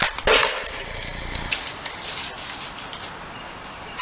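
Homemade PVC airsoft trip mine firing: its elastic-driven firing pin sets off a loaded airsoft grenade shell with two sharp snaps in quick succession, followed by a rush of noise that swells for about a second and then faint scattered ticks as the burst of BBs flies off into the distance.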